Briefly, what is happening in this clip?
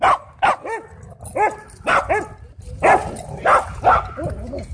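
Dogs barking and yipping at play, in quick runs of several barks with short pauses between the runs.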